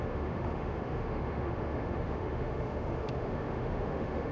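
Heavy-duty crane tow truck's diesel engine running steadily as the truck maneuvers on the ramp, with one short high tick about three seconds in.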